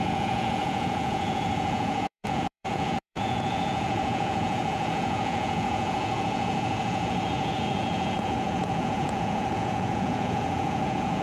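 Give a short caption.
Steady rumble of an electric commuter train at a busy station.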